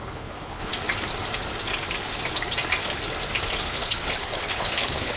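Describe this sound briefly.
Battered fish frying in peanut oil at about 375°F.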